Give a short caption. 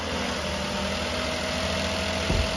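Ford Taurus 3.5-litre V6 started.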